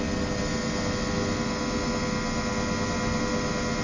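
Ultrasonic water tank driven at 28 kHz, running with a steady hum made of many constant tones and a thin high whine on top.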